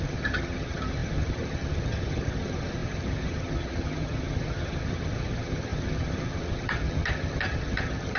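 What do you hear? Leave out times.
Steady low rumble and hiss of workshop and handling noise.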